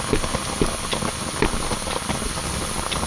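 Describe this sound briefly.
Fire Dragon solid fuel burning hard inside a Swiss Army stove: a faint steady hiss of flame with scattered small crackles and pops.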